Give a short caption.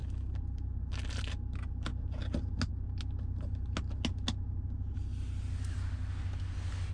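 Hands handling the Audi RS3's rear seat: the fold-down centre armrest and leather upholstery give scattered clicks, knocks and rubbing scrapes.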